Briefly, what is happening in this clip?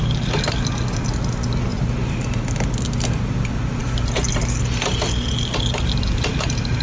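Scattered small clicks and light metallic taps from handling the motorcycle's rear brake bleeder valve and its clear bleed hose, over a steady low hum.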